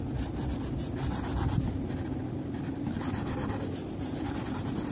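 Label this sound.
crayon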